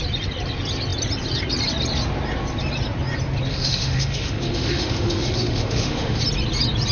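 Many small caged birds, budgerigars among them, chirping and twittering continuously over a steady low background rumble.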